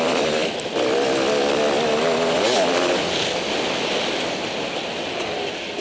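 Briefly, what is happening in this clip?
Motocross dirt bike engine heard from the rider's helmet. It revs up and falls back again and again as the rider accelerates, shifts and rolls off the throttle, with short drops in level when the throttle is closed for corners.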